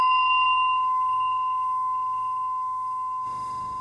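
A single struck bell tone ringing out and slowly fading, a clear main pitch with fainter higher overtones that die away sooner. A fainter, lower tone joins near the end.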